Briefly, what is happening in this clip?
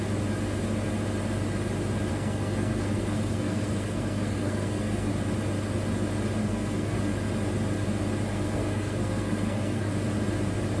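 Freight train locomotive running, heard from inside the driver's cab: a steady rumble with a constant low hum and a few faint steady tones above it, with no change in speed or load.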